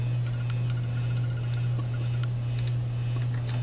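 Steady low hum with a few faint, sharp clicks of a computer mouse as a desktop window is closed.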